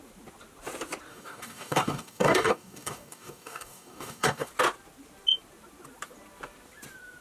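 A few scattered knocks and clicks, with a short rattling cluster about two and a half seconds in. Two sharp knocks follow about half a second apart near the middle, then a brief high chirp.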